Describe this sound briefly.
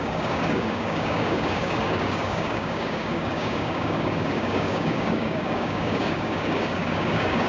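A diesel-hauled heritage train running, with a steady diesel engine note under the rumble of coaches rolling on the rails.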